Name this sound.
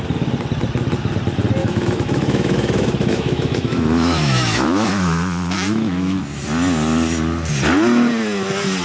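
dirt bike engine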